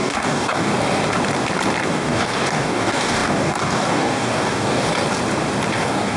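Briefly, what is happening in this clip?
Ground-meat kebab patty sizzling on a foil-lined grill: a steady hiss with irregular sharp crackles.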